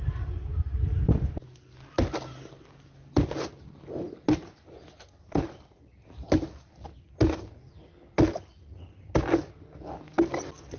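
Machete chopping through a banana stem, about ten strokes at roughly one a second, after a low rumble at the start.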